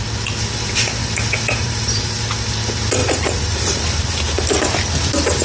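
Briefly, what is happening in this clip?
Electric immersion heater in a plastic bucket of water giving faint, irregular ticks and crackles over a low steady hum, the small bubbles forming and collapsing on the hot element as the water heats.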